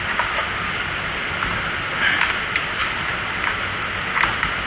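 Scattered light clicks and scrapes of a metal hand tool prying inside a Stihl chainsaw's plastic engine housing, over a steady hiss. The tool is working a wire loose at the ignition coil.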